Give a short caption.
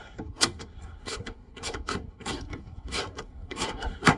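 Irregular metallic clicks and knocks of suspension parts and bolts being handled and fitted under a van, over a low steady rumble.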